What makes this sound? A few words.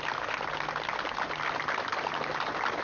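applause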